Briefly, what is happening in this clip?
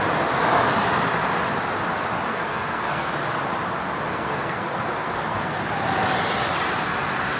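Steady rush of motorway traffic: cars and vans passing at speed on a multi-lane autobahn.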